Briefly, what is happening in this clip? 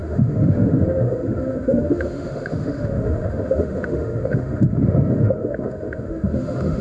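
Scuba diver breathing through a regulator, heard underwater.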